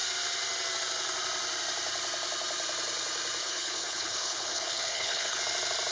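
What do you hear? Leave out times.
Electric drill running steadily as its bit bores into the plastic center console.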